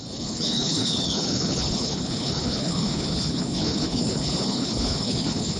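Outdoor summer ambience: a steady high insect buzz over a low, even rushing noise, with one short bird call about a second in.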